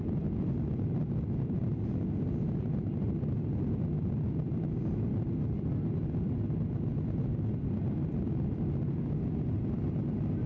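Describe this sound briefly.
Cabin noise of a Boeing 737-800 at takeoff thrust during takeoff and initial climb: a loud, steady, low roar of its CFM56-7B turbofan engines and rushing air, heard from inside the cabin at a window seat over the wing.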